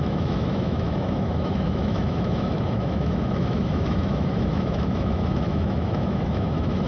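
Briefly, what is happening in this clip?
Car driving steadily along the road, heard from inside the cabin: even engine and tyre noise with a faint steady whine over it.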